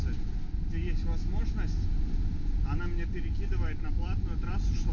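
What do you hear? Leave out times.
Steady road and engine rumble inside the cab of a Pilote G740 motorhome cruising on a motorway, with indistinct voices talking over it.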